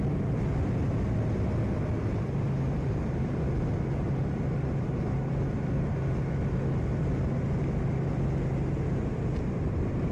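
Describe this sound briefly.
Cruiser motorcycle engine running steadily at road speed, heard from on the bike together with wind and road noise.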